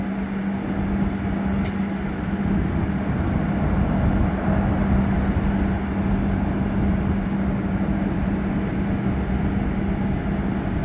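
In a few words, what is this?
jet airliner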